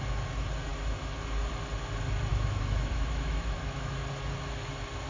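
Hot air rework gun blowing a steady rush of air, heating the charging socket's solder joints on a phone circuit board so the socket can be lifted off.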